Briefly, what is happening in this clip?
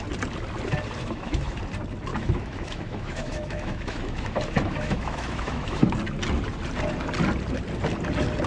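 A sailing yacht's bow moving through floating brash ice: water rushes steadily along the hull, broken by irregular knocks as pieces of ice strike it.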